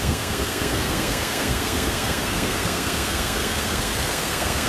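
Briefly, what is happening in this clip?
Misol-Ha waterfall: falling water rushing in a steady, loud wash of noise.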